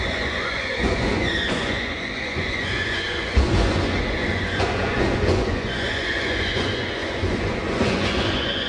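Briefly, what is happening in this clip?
Heavyweight combat robots' electric drive motors whining, rising and falling as the robots shove against each other, with a few sharp knocks of contact.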